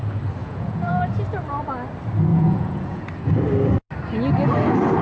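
Indistinct voices of people nearby over a steady outdoor hum, with no clear words. The sound cuts out completely for a moment about two-thirds of the way through.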